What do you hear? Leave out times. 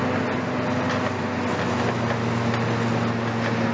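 Diesel engines of heavy tracked excavators running steadily.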